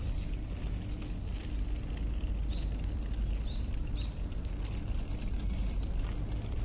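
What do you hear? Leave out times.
Footsteps crunching steadily on a gravel and sand courtyard while walking, over a low wind rumble on the microphone. Short high chirps come through now and then.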